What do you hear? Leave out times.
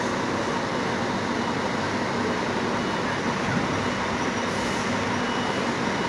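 Steady diesel running of a double-decker long-distance coach moving slowly across a wet bus-terminal lot.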